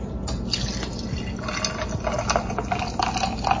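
Homemade carbonated apple cider poured from a bottle into a tall glass over ice, the stream splashing and fizzing as the glass fills; the pour starts about half a second in.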